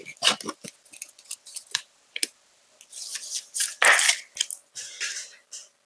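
Trading card being slid into a rigid clear plastic toploader: faint scattered clicks and rustles of card and plastic, with one sharp click about four seconds in.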